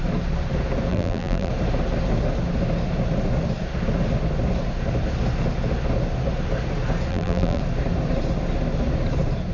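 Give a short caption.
Transit bus under way, heard from inside the cabin: a steady loud rumble of engine and road noise with a faint hum.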